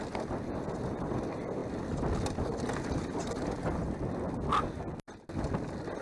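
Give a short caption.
Mountain bike clattering down a rocky enduro trail, heard from a bare camera on the rider's chest: a loud, unbroken rattle of many small knocks from tyres, chain and frame over stones, mixed with wind rumble on the microphone.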